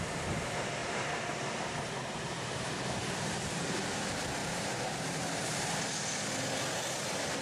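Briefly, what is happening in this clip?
Rolling-highway freight train, lorries carried on low-floor wagons, passing close by.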